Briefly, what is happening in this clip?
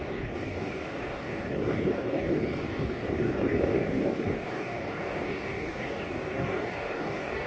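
Sulzer diesel engine of a Romanian 060-DA (LDE2100) diesel-electric locomotive running as it hauls a container freight train toward the listener.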